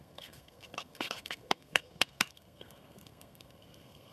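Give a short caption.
Metal spoon stirring and scraping mashed potato in enamel camping mugs.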